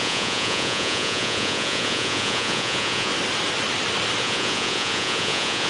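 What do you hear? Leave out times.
Steady rush of water pouring over many shallow, terraced waterfall cascades.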